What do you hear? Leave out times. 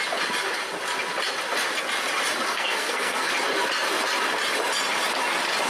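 Steam locomotive Skookum and its passenger train approaching and passing close by, with the clatter of wheels clicking over the rails and a hiss of steam, growing steadily louder as it nears.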